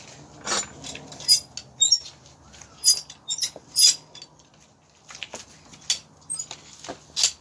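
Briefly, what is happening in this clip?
Irregular sharp snaps and scrapes of a hand tool cutting into an overgrown draft horse hoof.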